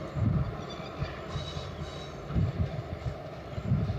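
Distant diesel locomotives of a TasRail empty log train running, with a faint high squeal in the first two seconds or so. Irregular low buffeting rumble is the loudest sound throughout.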